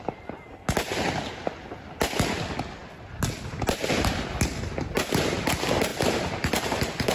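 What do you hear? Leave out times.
Fireworks going off.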